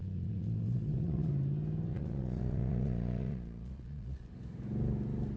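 2022 Ford Mustang GT's 5-liter V8 accelerating, its engine note climbing for about three and a half seconds, then dropping away and climbing again near the end.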